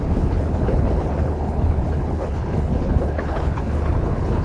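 Steady low rumble of wind buffeting the microphone by the open sea, with one sharp click near the end.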